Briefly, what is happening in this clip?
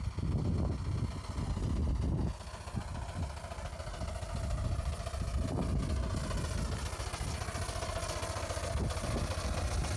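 Miniature steam traction engine running as it drives slowly along a lane and passes close by. There is a steady low rumble with scattered knocks, and the sound is fullest after the midpoint as the engine goes past.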